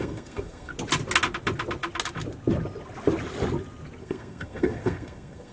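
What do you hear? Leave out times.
Water slapping irregularly against a boat's hull, with some wind on the microphone.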